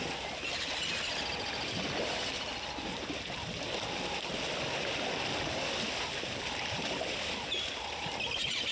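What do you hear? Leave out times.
Water sloshing and splashing as elephants bathe and swim in a waterhole.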